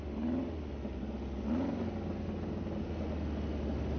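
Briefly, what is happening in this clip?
Old-school dune buggy's engine driving over sand, revving up and down repeatedly.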